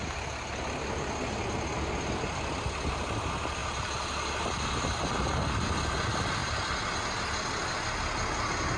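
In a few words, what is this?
truck engine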